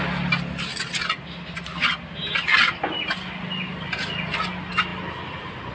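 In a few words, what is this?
trowel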